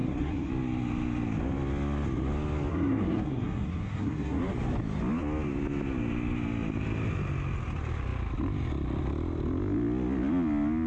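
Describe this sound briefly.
2017 Husqvarna FC250's 250cc four-stroke single-cylinder motocross engine under hard riding, revving up and backing off again and again.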